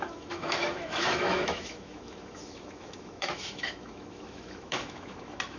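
Long metal spoon stirring penne in Alfredo sauce in a stainless steel stockpot. There is a longer stretch of stirring about a second in, then several separate sharp clinks of metal on the pot.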